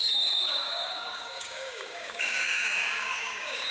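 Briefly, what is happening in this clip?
Gym sound from a basketball game: the ball bouncing on the hardwood and voices of players and spectators echoing in the hall.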